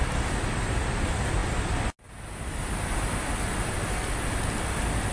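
Steady hiss of background noise with no speech, broken by a sudden cut to silence about halfway through; after the cut a faint thin high whine sits over the hiss.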